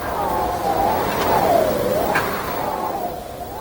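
Strong mountain-summit wind howling, its pitch slowly wavering up and down over a steady rush.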